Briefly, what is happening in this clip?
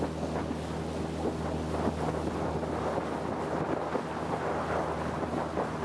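Motorboat engine running at a steady drone while the boat cruises.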